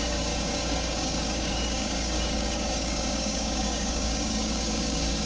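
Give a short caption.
Pressure washer's engine running steadily at constant speed.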